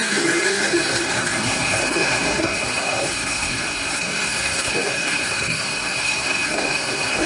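DIY 5-axis CNC router running over an XPS foam block: a steady high whine, with stepper motor tones that glide up and down in pitch several times as the axes speed up and slow down to swing and reposition the head.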